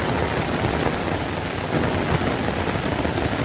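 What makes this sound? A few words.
rain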